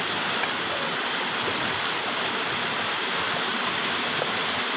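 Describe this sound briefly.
Small waterfall pouring into a rock pool: a steady rushing of falling water.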